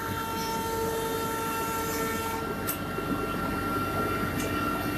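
CNC nesting router on a furniture-panel line running: a steady machine hum with a high spindle whine made of several held tones, one of which drops out about halfway through, and a short sharp click about three seconds in.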